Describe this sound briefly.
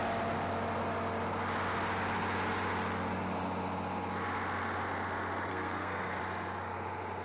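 International Harvester 1586 tractor's six-cylinder diesel engine being cranked and starting.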